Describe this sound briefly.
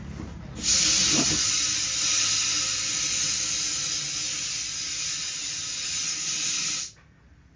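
Compressed air from a shop compressor's hose hissing loudly into a freshly mounted tyre on an alloy rim.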